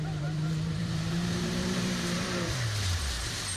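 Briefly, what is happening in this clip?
Can-Am Maverick X3 side-by-side's engine revving hard as it runs through lake surf, over a rush of water spray.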